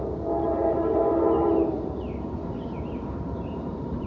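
Diesel freight locomotive's multi-note air horn sounding in the distance: the tail of one blast, then a longer blast of about a second and a half. After that, a steady low rumble.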